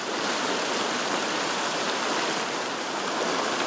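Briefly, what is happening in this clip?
Shallow river water rushing and splashing over boulders.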